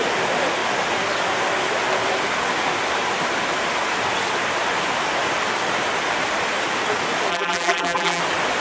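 Steady rush of falling water from an animal-habitat waterfall.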